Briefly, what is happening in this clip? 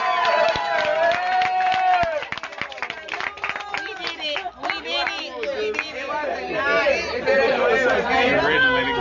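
Several people squealing and yelping together in long drawn-out cries, breaking into excited chatter and laughter, as they react to electric shocks passed through their joined hands.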